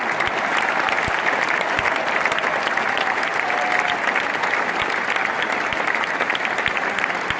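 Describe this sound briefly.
Large concert audience clapping and cheering steadily, with a few long held calls standing out above the clapping.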